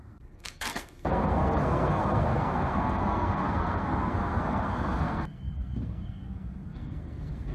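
A couple of sharp clicks, then steady road-traffic noise for about four seconds that cuts off suddenly, leaving a quieter steady indoor hum.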